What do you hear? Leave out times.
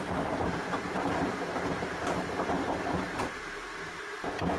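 Samsung EcoBubble front-loading washing machine tumbling a wet teddy bear and laundry in its drum: water sloshing and the load thudding, with two short pauses.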